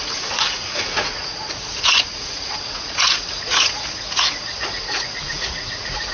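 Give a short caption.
Raw chayote being bitten into and chewed.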